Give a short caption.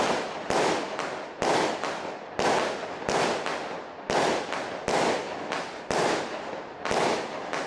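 Black Cat 'Spectre' single-ignition firework cake firing a continuous barrage.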